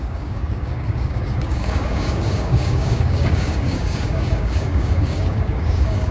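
Wind buffeting the microphone: a low, uneven rumble that grows slightly louder toward the end, over faint rail-yard noise from a coach being shunted.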